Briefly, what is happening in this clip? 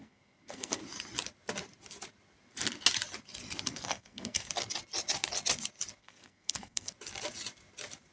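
Diamond-painting work: resin drills rattling in a plastic tray and clicking as the drill pen picks them up and presses them onto the canvas. Irregular bursts of small clicks and rattles come with short pauses between them.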